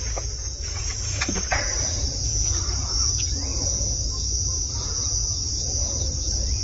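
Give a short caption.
A steady, unbroken high-pitched chorus of night insects, chirring like crickets.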